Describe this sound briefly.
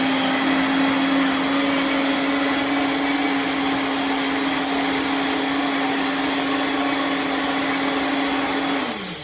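Countertop blender motor running steadily.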